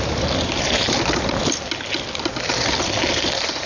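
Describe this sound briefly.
Bicycle-towed dog trailer rolling along, with road and wind rumble.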